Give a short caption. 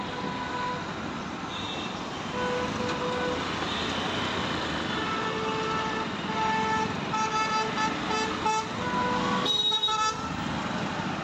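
Street traffic with several vehicle horns honking over a steady rumble of engines and road noise.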